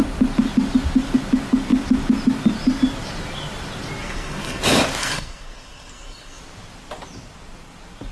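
A hand tapping the side of an upturned, unfired clay moon jar: a quick run of even, hollow low knocks, about five a second, for some three seconds. A short swish follows about four and a half seconds in.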